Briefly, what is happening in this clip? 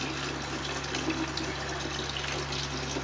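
Water being poured into a polystyrene box of water, splashing and bubbling steadily, over a steady low hum. It is a slow first pour of new water to acclimate a fish to a change in water.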